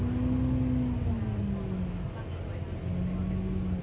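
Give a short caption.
Alexander Dennis MMC bus heard from inside the passenger saloon as it drives.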